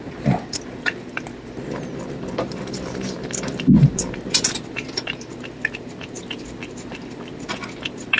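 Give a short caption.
A cat licking a Churu liquid treat from a squeezed tube.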